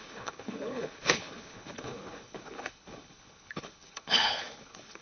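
Handling noises of a fishing handline being pulled in by hand over the side of an inflatable boat: scattered faint clicks and knocks, one sharper click about a second in, and a brief rushing scrape a little after four seconds.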